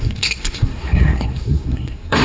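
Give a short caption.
Ratchet chain binders being cranked loose, the pawl clicking in quick repeated runs, with louder clanks of steel transport chain being unhooked and dropped onto the trailer deck.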